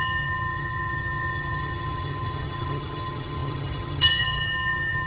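Railway station bell ringing on in two clear tones from a strike just before, then struck again about three and a half seconds in, over a steady low rumble. At Thai railway stations this bell is rung to signal a train's departure.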